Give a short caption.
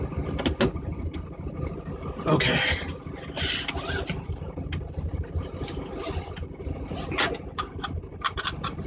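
A 1973 Volkswagen Beetle's air-cooled flat-four engine running steadily while driving, heard from inside the cabin, with scattered clicks and knocks over it.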